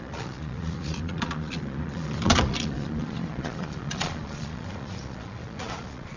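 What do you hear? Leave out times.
Hotel room door being opened and walked through, with clicks and knocks of the latch and the door.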